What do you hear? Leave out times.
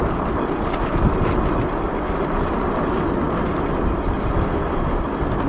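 Yugen RX11 electric scooter riding along: a steady rumble and rush of road and wind noise.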